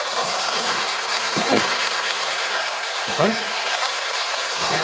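A loud, steady hiss with a few brief, low voice-like sounds, one near the start of the second second, one near the middle and one near the end.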